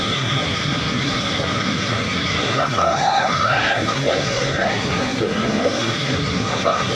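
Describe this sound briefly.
Floodwater rushing and churning through a street in a steady roar, with traffic noise, vehicle horns sounding now and then, and people's voices calling over it.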